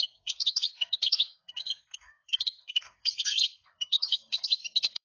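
European goldfinch chattering twitter: a fast run of short, high chirps with sharp clicks among them, stopping abruptly near the end.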